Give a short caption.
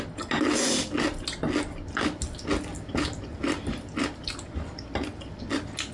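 Close-up chewing and crunching of radish kimchi and curry, with scattered sharp clicks of a spoon against a ceramic plate.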